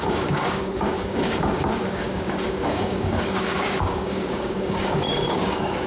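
Chef's knife scoring a whole mojarra fish on a wooden cutting board: faint, irregular soft knocks of the blade cutting through into the board, over a low steady hum.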